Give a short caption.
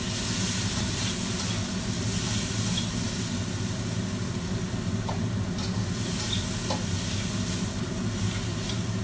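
Food sizzling in a black wok on a gas stove while a spatula stirs and scrapes through it, with small ticks of the spatula against the pan.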